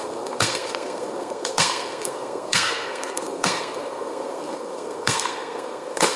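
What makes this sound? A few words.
hatchet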